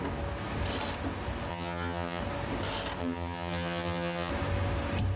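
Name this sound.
ratchet wrench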